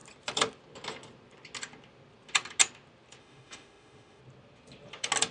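Irregular metallic clicks and clacks as a duct clamp is fitted around the joint of an aircraft air-conditioning bypass valve. One sharp click comes right at the start and a quick cluster near the end.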